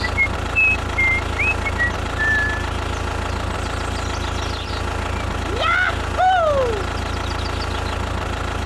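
A steady engine-like drone, as of a motor idling. Short bird chirps come over it a second or two in. Two animal calls, each rising then falling, come about six seconds in.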